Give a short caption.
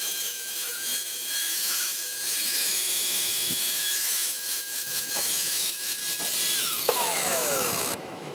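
Angle grinder running with a steady high whine, its disc grinding against saw-blade steel in a vise.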